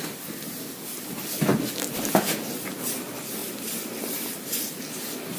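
Hands kneading and rubbing bare skin in a shoulder and back massage, a soft, steady swishing. Two short louder knocks come about one and a half seconds in.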